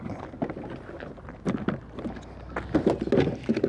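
Footsteps on gravel, irregular and fairly quiet, with a few sharp knocks that come more often and louder in the second half.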